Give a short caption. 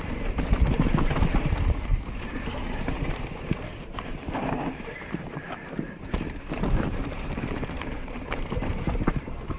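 Commencal Meta Cromoly steel hardtail mountain bike riding down a rocky dirt singletrack: tyres rolling and crunching over dirt and stones with the bike rattling, under a low wind rumble on the camera microphone.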